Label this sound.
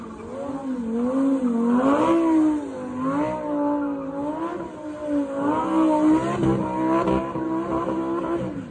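sports car engine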